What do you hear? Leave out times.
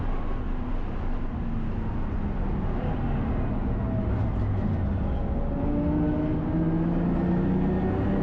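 BMW M4 race car's S55 inline-six, converted to a single turbo, run hard on track.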